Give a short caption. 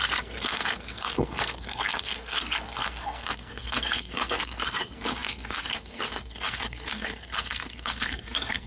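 Close-miked eating: wet chewing and crunching with many sharp little clicks throughout.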